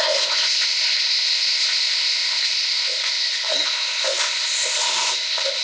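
A dog whimpers briefly with falling cries at the start, then a freshly lit wood fire burns with a steady high hiss and a few sharp crackles.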